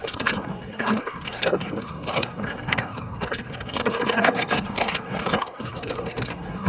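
Hand ratchet wrench clicking in quick runs of strokes as bolts are tightened by hand on a steel band sawmill frame.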